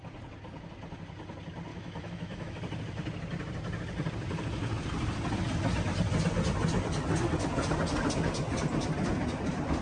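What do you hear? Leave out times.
Steam-hauled passenger train passing close by.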